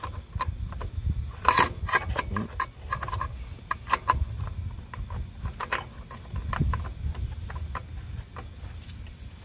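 A new spin-on oil filter being turned onto a zero-turn mower engine by hand: a run of small irregular clicks, scrapes and rubbing as the metal canister and fingers work against the mount, busiest about one and a half seconds in.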